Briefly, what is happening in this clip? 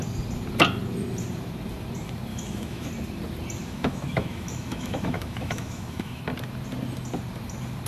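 Scattered metallic knocks, clinks and scrapes of a replacement electric starter being handled and worked into place on a Kawasaki FS691V mower engine.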